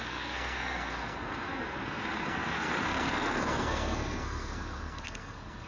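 A car driving past on the street, its tyre and engine noise swelling to a peak about three to four seconds in and then fading away.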